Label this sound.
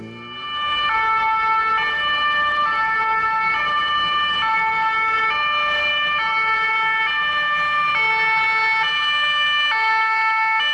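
siren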